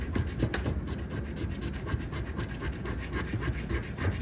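A coin scratching the coating off a paper scratch-off lottery ticket in quick, repeated strokes.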